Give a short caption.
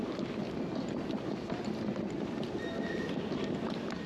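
Hard wheels of a rollaboard suitcase rolling over a tiled terminal floor: a steady rumble with irregular sharp clicks, over the hall's background noise.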